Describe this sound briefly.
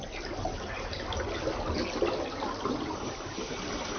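Underwater ambience: a steady bubbling, gurgling wash of water.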